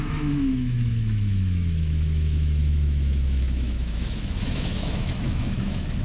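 Pickup truck engines running hard during a drag race: the engine note holds steady, then drops in pitch over about two seconds, giving way to a steady rushing noise.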